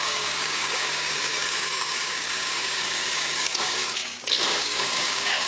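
Electric kitchen blender running steadily, its glass jar blending mango chunks with ice, milk and sugar into a shake; the sound dips briefly about four and a half seconds in and then goes on.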